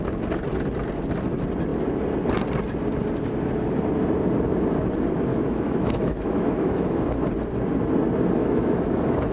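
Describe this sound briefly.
Car driving through city traffic, its steady engine and tyre noise heard from inside the cabin.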